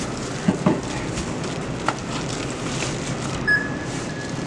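Supermarket checkout ambience: a steady background hum of the store, a few light knocks of groceries being set down, and a checkout scanner beeping twice near the end.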